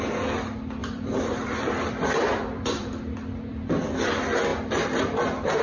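Screwdriver tip scratching a line into sheet metal along a straightedge, scribing corner to corner: scraping strokes, one about two seconds in and several short ones in quick succession over the last two seconds.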